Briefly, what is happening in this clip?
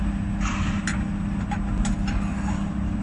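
Steady low machine hum, with scattered light clicks and scrapes of thin metal sheets being lifted off and laid down on a laser cutting machine's bed.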